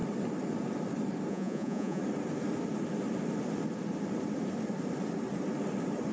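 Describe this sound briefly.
Jet airliner cabin noise while taxiing: a steady low rumble from the engines at low thrust, heard from inside the cabin, with no rise in thrust.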